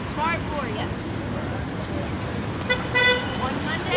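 Steady street and traffic noise with a low murmur of crowd voices, and a short vehicle horn toot, one flat tone, about three seconds in.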